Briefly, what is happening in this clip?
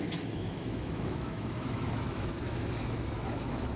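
Truck on the road, a tanker truck: a steady rush of engine and road noise with no clear change.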